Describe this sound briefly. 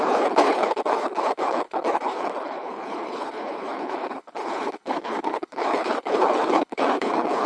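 A loaded freight train of open wagons, hauled by a PKP class EU07 electric locomotive, running past on the station track: a steady noise of wheels on rails.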